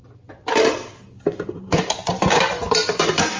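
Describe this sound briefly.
A small pink handbag-shaped box being handled and opened.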